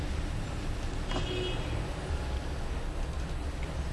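Steady low background rumble, with one brief higher-pitched sound a little over a second in.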